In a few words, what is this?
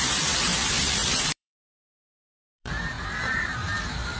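rain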